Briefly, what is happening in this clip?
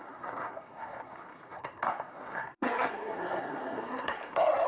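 Skateboard wheels rolling on asphalt and concrete, broken by several sharp clacks of tail pops, landings and the board sliding on a metal flat bar. There are abrupt breaks where separate clips are cut together.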